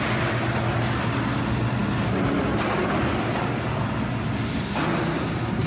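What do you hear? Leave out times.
Transformer corrugated-fin spot welding machine at work: a steady low hum broken by three hissing bursts.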